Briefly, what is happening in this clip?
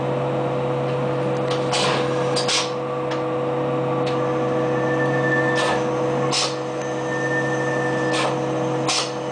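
Diesel railbus heard from inside the passenger cabin, its engine running with a steady low hum as the train slows to a stop and stands.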